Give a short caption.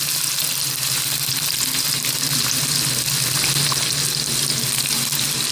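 Sliced onions sizzling and crackling in hot oil in a pan, stirred now and then with a silicone spatula, as they shallow-fry until lightly cooked. A steady low hum runs underneath the crackle.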